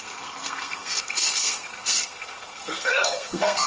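Coffee poured from a glass carafe into a paper cup, then two short, loud mouth noises near the end.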